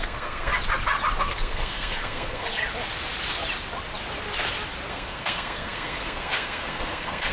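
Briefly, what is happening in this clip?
A flock of chickens clucking and calling while feeding.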